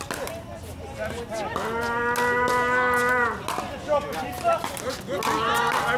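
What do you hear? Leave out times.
Pickleball rally: a series of sharp pops from paddles striking the plastic ball.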